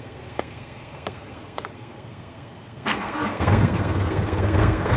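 A few small clicks of the ignition key, then about three seconds in a diesel truck engine cranks on the starter and catches within a second, settling into a steady running rumble. The engine is one that runs rough, misfiring on one cylinder because of a damaged injector nozzle.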